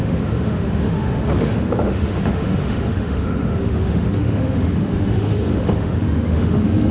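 Steady low rumble of a standing diesel train, its Hitachi diesel-electric locomotive running at idle, with a few faint clicks.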